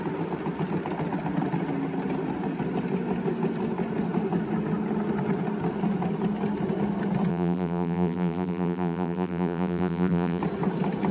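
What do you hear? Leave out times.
5-inch gauge live-steam model of an LNER B1 locomotive running under steam, its exhaust coming in rapid, steady beats.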